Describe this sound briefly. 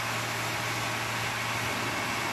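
Robowash touchless car wash in its high-pressure wash: water jets from the gantry blasting against a car with a loud, steady hiss over a steady low machine hum.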